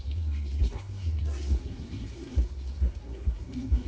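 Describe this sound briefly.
A gas wok burner running with a steady low rumble, while a metal ladle clinks and scrapes repeatedly in the wok as liquid is ladled in.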